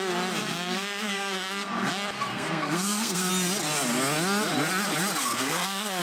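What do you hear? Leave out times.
Several motocross motorcycles racing, their engines revving up and down and overlapping as they accelerate and shift, over a steady low drone.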